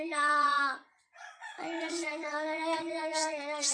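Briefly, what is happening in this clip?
A boy singing in a high child's voice, holding two long drawn-out notes with a slight waver and a short break for breath between them.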